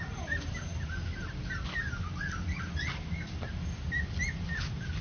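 Young puppies squeaking and whimpering: a rapid series of short, high-pitched squeaks, several a second, over a steady low rumble.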